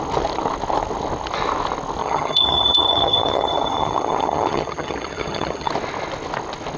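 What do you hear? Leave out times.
Fat bike tyres rolling over loose rocks and gravel, with a steady crunching clatter and irregular knocks and rattles from the bike.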